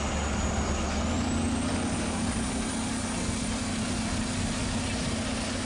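John Deere 9530 articulated tractor's diesel engine running steadily under load while it pulls a cultivator through stubble. A thin high whine climbs in pitch about a second in and then holds.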